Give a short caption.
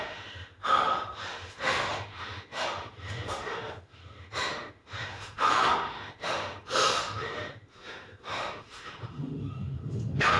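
A man breathing hard, winded from push-ups: quick, sharp gasps and exhales one after another.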